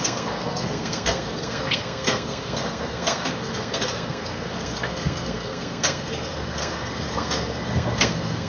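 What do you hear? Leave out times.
Plastic ladle scooping soup from an enameled cast-iron pot and pouring it into small ceramic ramekins.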